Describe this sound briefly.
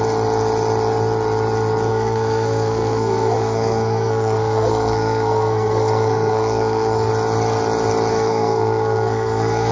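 Two-stroke outboard motor idling.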